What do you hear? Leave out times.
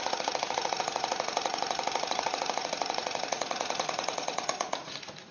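Small flame licker (vacuum) heat engine running with a rapid, even mechanical clatter.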